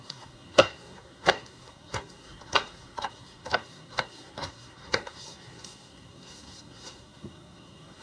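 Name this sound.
refrigerator leveling leg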